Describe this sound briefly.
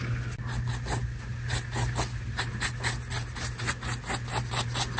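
Mechanical pencil sketching on a paper notepad.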